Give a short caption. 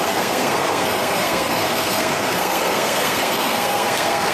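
Four-engine Airbus A340-300 jet airliner at climb power, a steady roar of its CFM56 turbofans.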